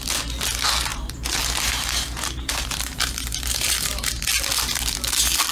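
Foil wrapper of a 2019 Topps Museum Collection baseball card pack crinkling and tearing as it is ripped open by hand, in irregular crackles that get louder near the end.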